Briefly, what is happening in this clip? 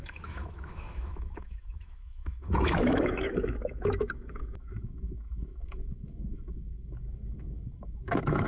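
Underwater sound through a diving camera: a steady low rumble of water, with muffled gurgling, scrapes and knocks as the speargun and fish are handled.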